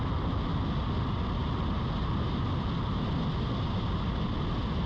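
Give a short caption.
Yamaha MT-09's three-cylinder CP3 engine with an Akrapovič exhaust, accelerating hard through the gears: the pitch climbs and drops sharply at each upshift several times.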